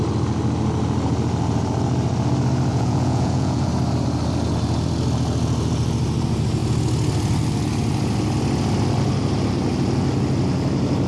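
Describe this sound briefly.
Airboat engine and its big rear fan running loudly and steadily at low speed, a constant low hum with no change in pitch.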